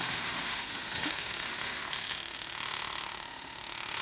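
Tractor-mounted flail hedge cutter chopping through dry hedge branches: a dense, continuous crackling and crunching of spinning blades over the Claas tractor's engine running underneath.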